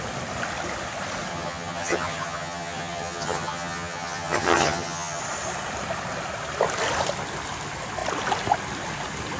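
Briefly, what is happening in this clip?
Shallow rocky creek running over stones.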